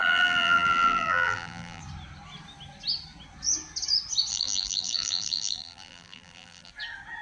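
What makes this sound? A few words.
rooster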